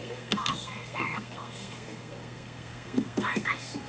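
Whispering and hushed voices with a few sharp clicks of utensils on a plate, loudest in a cluster about three seconds in, over a steady low hum.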